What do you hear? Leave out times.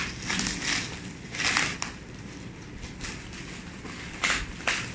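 Bubble wrap crinkling and rustling in short, irregular bursts as it is pulled and cut open around a box.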